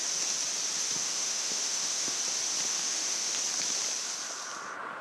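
Heavy rain falling on dense forest leaves: a steady hiss with scattered taps of single drops. It drops off sharply near the end.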